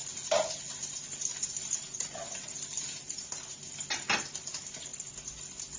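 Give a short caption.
Sheep's tail fat sizzling as it renders in a hot pan on a gas burner, stirred with a wooden spoon that knocks and scrapes against the pan.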